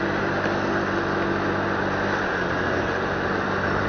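Motorcycle engine running at low speed, a steady, even hum with road noise.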